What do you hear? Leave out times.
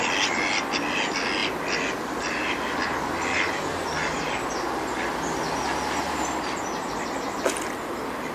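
Ducks quacking, short calls repeated quickly one after another.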